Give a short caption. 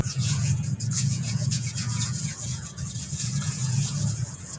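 Palms rubbing and rolling a flour-dusted ball of wheat dough into shape: a steady, dry rasping swish.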